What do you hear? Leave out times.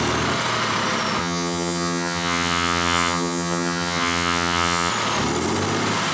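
Cummins QSM11 six-cylinder marine diesel with a water-jacketed turbocharger running at about 1,400–1,500 rpm on a test stand.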